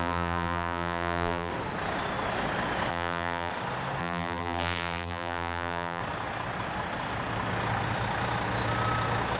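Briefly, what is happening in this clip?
Fire truck engine running with street noise.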